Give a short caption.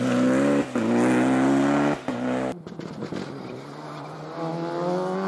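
Rally cars driven hard through bends one after another, the engine notes climbing and dropping repeatedly as they accelerate and lift.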